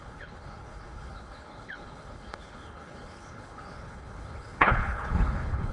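Osprey chicks begging with many faint, thin, high peeps and a couple of short falling calls. About five seconds in, a sudden loud rush of wind hits the microphone and is followed by low buffeting rumble.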